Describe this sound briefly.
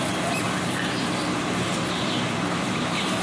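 Guinea pigs giving short, faint squeaks here and there over a steady low hum.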